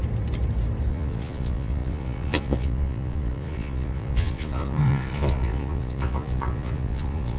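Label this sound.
brake parts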